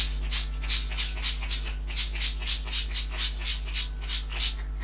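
Pump bottle of makeup setting spray misting in quick short spritzes, about four a second.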